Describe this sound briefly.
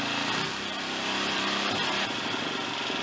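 Small single-cylinder Tecumseh 3.5 HP four-stroke engine on a Craftsman tiller running steadily just after starting.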